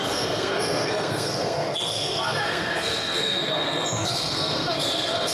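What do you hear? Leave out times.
Live basketball play on a hardwood court in a large, echoing hall.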